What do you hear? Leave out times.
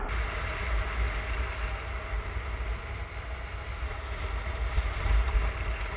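Wind rushing over the microphone of a camera on a paraglider in flight.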